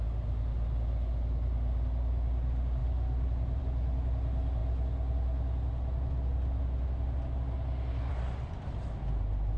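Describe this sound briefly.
MAN TGX 470 truck's straight-six diesel engine and road noise heard inside the cab while driving, a steady low drone.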